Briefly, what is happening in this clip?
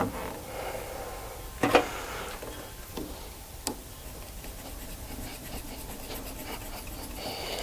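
A nylon zip tie being fastened around a rubber hose under the hood: a few knocks and handling noises.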